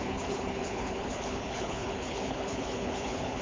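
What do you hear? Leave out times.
A ship's engine drones steadily, with a low hum of a few steady tones, under an even rushing of wind and water from the wake.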